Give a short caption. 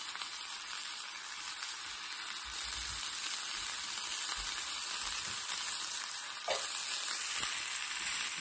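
Diced onions and bell peppers sizzling as they fry in a nonstick pan, stirred with chopsticks that click and scrape against the pan.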